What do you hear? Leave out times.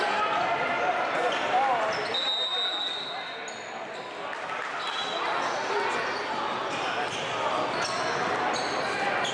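Basketball bouncing on a hardwood gym floor amid live game sound, with indistinct voices of players and spectators echoing in a large gym.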